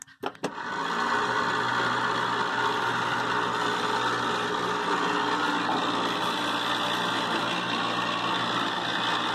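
Small 12-volt DC motor with a reduction gearbox running steadily, turning a sprocket against a ring gear made of welded motorcycle chain. It stops briefly just after the start with a couple of sharp clicks, then runs again.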